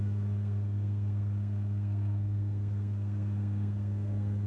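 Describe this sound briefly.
Bombardier Q400's Pratt & Whitney PW150A turboprop and propeller droning steadily in the climb after takeoff, heard inside the cabin beside the wing as a loud, deep hum.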